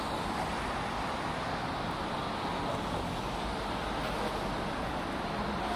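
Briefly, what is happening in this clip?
Road traffic on a multi-lane city road: the steady noise of passing cars' tyres and engines.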